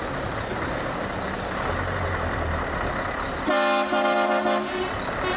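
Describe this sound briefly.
Heavy trucks' diesel engines running as they drive off.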